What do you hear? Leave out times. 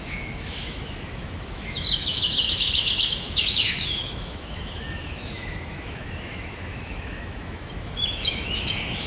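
Songbirds singing.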